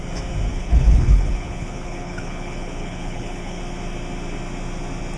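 A steady, noisy background hum, with one dull low thump about a second in.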